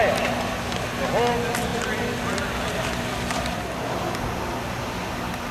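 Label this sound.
engine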